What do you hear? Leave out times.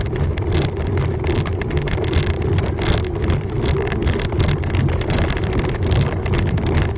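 Steady drone of a slow-moving motor vehicle's engine, mixed with wind rushing over the microphone.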